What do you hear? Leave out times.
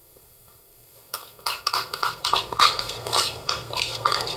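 Metal spoon scraping and clinking against a china bowl as thick icing is scooped and spooned onto cakes.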